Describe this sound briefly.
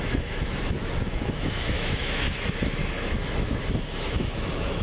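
Jet engines of an Airbus A320-family twin-jet airliner at take-off thrust through the take-off roll and lift-off.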